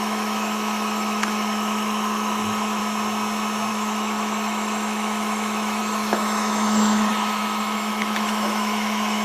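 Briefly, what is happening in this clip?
Harbor Freight electric heat gun running steadily, standing nozzle-up on the bench: an even fan whir with a low hum. A few small knocks sound over it.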